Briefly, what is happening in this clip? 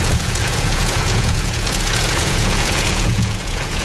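Rain on a car's windshield and roof with a steady low rumble of road noise, heard from inside the moving car.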